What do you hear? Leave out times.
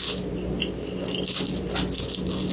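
Someone eating instant noodles.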